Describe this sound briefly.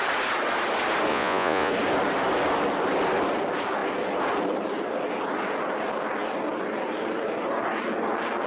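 Jet noise of a de Havilland Sea Vixen's twin Rolls-Royce Avon turbojets as the aircraft passes low overhead.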